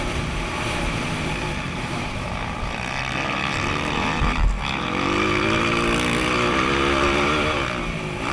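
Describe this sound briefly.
Modified Honda CRF230 dirt bike's air-cooled single-cylinder four-stroke engine under hard riding, its revs repeatedly climbing and dropping through the gears.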